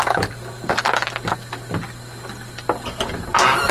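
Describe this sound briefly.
Handling noise from a handheld camcorder being moved about against a window: irregular clicks, taps and rustles.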